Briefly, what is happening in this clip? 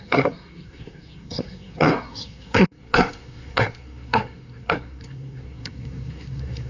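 Cleaver chopping on a thick round wooden chopping block.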